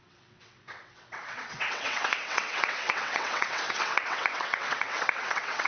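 Audience applauding: clapping starts about half a second in, builds quickly and then holds steady.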